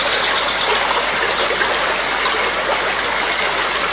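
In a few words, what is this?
water, bird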